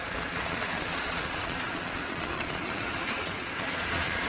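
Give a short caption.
Märklin HO model trains running on the layout.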